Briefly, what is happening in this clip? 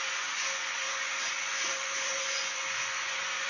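Electric angle grinder running steadily with a high motor whine as it grinds down a dairy cow's hoof horn during trimming.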